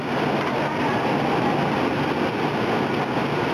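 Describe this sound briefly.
Hot oil sizzling steadily as vegetable patties fry in the ring molds of an industrial frying machine.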